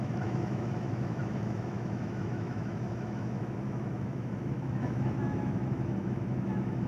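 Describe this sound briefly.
Tata Super Ace mini truck's diesel engine running steadily on the road, heard from inside the cab, with the truck carrying a load.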